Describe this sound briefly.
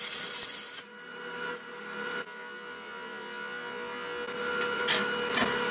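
Steel parts of a homemade roller tool handled on a wooden workbench: irregular clinks, knocks and scraping of metal on metal and wood.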